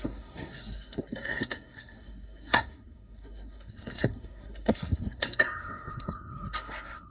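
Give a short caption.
Scattered clicks, knocks and rattles of a brushless servo motor's housing and its aluminium mounting bracket being handled and wiggled together by hand.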